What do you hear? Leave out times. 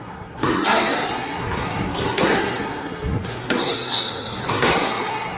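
Squash rally.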